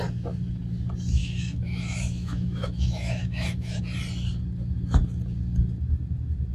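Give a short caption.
Hands handling a grained-leather handbag: fingers rubbing, flexing and tapping the leather, with scattered soft clicks and scratchy rustles over a steady low hum.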